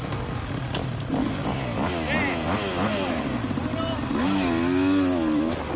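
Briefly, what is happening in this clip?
Enduro motorcycle engine revving and accelerating on a dirt track, its pitch rising and falling again and again with throttle and gear changes.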